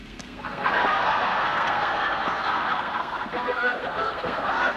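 Studio audience laughing, swelling up sharply about half a second in and continuing steadily.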